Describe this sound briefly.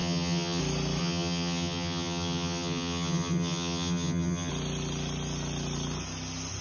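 Wood-Mizer LT30 band sawmill running, its engine holding a steady note while the blade saws through a red oak log. The sound comes in three spliced stretches.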